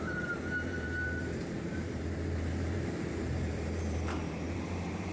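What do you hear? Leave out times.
Tata Hitachi EX200 hydraulic excavator's diesel engine running steadily under load while it digs, with a few sharp clicks or knocks from the working machine.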